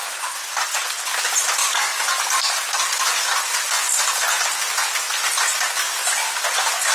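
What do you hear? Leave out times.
Wet cloud-forest ambience: a steady patter of rain and dripping water with many small ticks.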